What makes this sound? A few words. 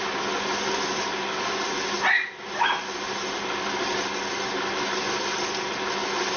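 dog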